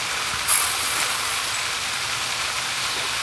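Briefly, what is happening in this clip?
Steady outdoor background noise.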